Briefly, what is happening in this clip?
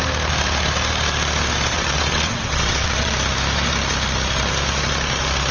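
Tractor engine idling steadily, a heavy low running sound.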